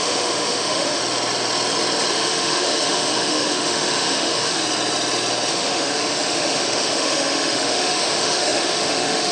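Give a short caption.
John Deere farm tractor's engine running steadily and hard while pulling a weight-transfer sled.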